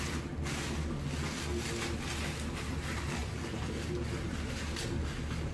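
Tomato and chicken pieces cooking in a pan on the stove: a steady hiss with faint crackling over a low hum, and one sharper click about five seconds in.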